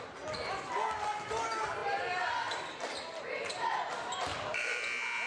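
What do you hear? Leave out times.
Gymnasium crowd noise with many voices calling out, and a basketball bouncing on the court.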